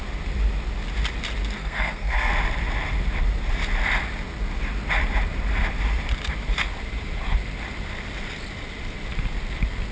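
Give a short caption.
Wind buffeting the microphone of a camera on a parasail harness high above the water.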